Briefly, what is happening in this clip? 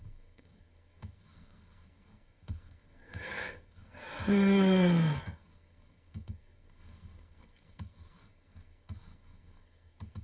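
Scattered light clicks of a computer mouse and keyboard.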